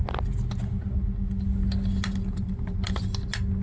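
Sharp metallic clicks and clacks, irregularly spaced, from the parts of an FN 240 Bravo machine gun being handled as a folding part is squeezed and worked, over a steady low hum.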